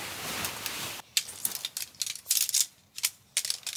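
Tent fabric rustling as the tent is handled, then, from about a second in, a run of sharp, irregular clicks and clacks of tent pole sections knocking together as they are pulled apart and folded.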